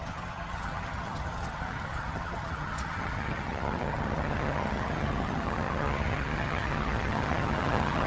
The Glebe, Ottawa, ON, Canada - Windy Walk by the Road
Recorded with an H5 portable microphone in a small park close to a busy roadway. It was an extremely windy day, so it wasn't optimal conditions for recording.